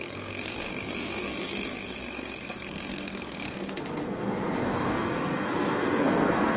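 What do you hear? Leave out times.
Steady running noise of a vehicle in motion.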